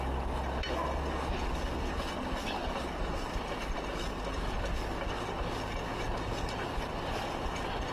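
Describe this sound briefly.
Bicycle rolling along an asphalt road, heard from on the bike: steady wind and road noise with constant small rattles and clicks from the bike and its fittings.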